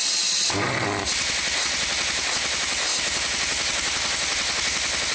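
Propane-fired pulse jet engine running: a loud, rapid, steady train of combustion pulses, settling into an even rhythm about half a second in.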